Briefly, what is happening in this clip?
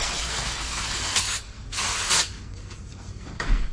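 Aerosol spray can of wax and grease remover hissing as it is sprayed onto the jet ski hood.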